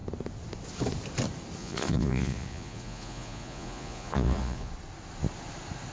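Doors of a 2015 Honda Pilot SUV being handled: a few light knocks, then two heavy door thuds about two seconds apart, the first longer with a low tail.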